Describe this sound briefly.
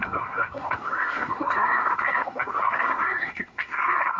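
A flock of young white broiler turkeys calling in a continuous chatter of high peeps and trills, with chicken clucks mixed in.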